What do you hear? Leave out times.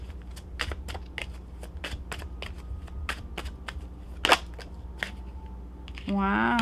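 Oracle cards being shuffled by hand.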